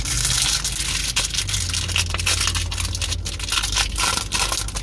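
Foil wrapper of a Pokémon booster pack being torn open and crinkled in the hands: a dense run of crackling and rustling.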